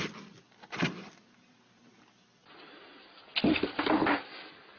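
A cat inside a cardboard box knocking against the cardboard: two sharp thumps about a second apart, then a louder cluster of bumps and scuffles lasting under a second.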